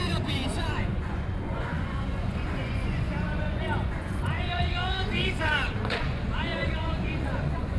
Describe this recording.
Plaza outside the hospital, Young people are skateboarding, Binaural recordings, Sony PCM D50 + Soundman OKM II